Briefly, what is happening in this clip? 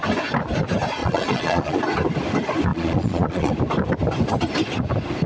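Moving passenger train heard from an open coach door: a loud, steady rumble of wheels on the rails with a constant run of quick clicks and rattles.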